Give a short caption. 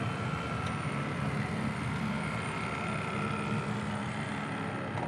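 HO-scale model passenger train running past on the layout's track: the rumble of wheels on the rails and the locomotive's electric motor whirr.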